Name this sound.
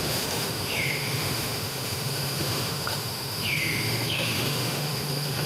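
insects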